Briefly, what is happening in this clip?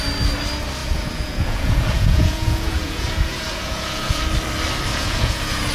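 Radio-controlled helicopter flying aerobatics, its motor and rotor giving a steady whine. As it flips, the blades are driven from positive to negative pitch.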